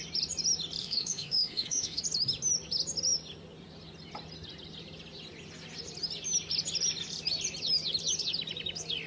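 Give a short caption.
Songbirds singing.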